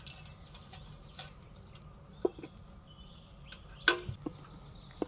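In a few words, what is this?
storm kettle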